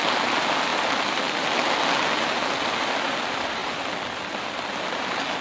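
Steady rushing hiss like rain falling on a surface, a little louder about one and a half seconds in and easing near the end.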